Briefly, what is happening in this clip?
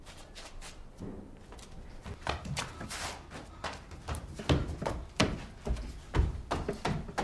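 Hurried footsteps climbing a wooden staircase.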